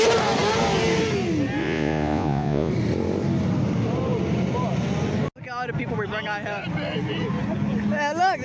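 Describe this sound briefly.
A group of motorcycles riding past and revving, their engines rising and falling in pitch over one another.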